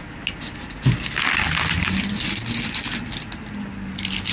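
Sweet packets being handled, their wrappers crinkling in a few irregular bursts, the loudest about one and a half seconds in.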